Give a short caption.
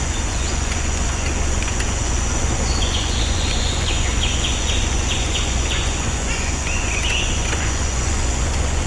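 Forest ambience: a steady high drone of insects, with birds chirping on and off, over a constant low rumble.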